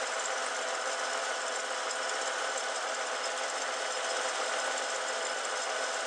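SsangYong Chairman W 700's six-cylinder engine idling steadily, an even running hum with no change. The engine sounds healthy: the inspector finds its sound and vibration good.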